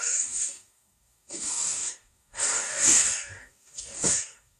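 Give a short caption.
A man breathing out with effort while doing ab crunches.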